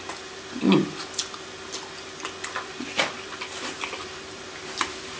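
Close-miked chewing and lip smacking of sauced lobster tail meat: scattered small wet clicks, with one louder, low mouth sound about a second in. A faint steady hum runs underneath.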